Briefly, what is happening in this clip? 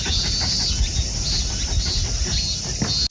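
Jack Russell Terrier panting in quick breaths, with a high insect call repeating in the background.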